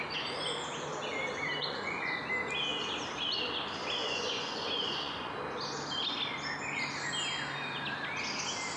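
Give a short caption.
Forest ambience in the evening.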